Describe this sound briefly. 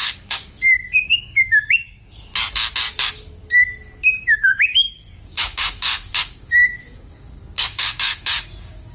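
White-rumped shama singing.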